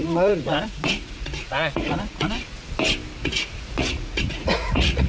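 A metal ladle stirring and scraping food frying in a steel wok, with a steady sizzle and repeated clinks of the ladle against the pan, about one a second.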